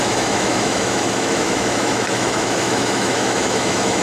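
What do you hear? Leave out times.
Hot-air rework station blowing with a steady hiss, heating an iPhone logic board for component removal.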